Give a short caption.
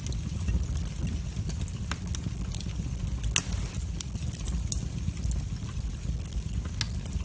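Split logs burning in a fireplace, crackling with scattered sharp pops.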